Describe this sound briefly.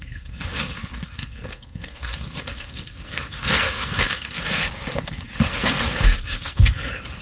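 Paper crinkling and rustling in several spells as a brown paper napkin is handled and wiped across the mouth.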